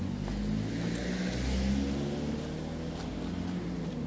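A car driving past on the road, its engine note and tyre noise swelling to a peak about halfway through and then easing off.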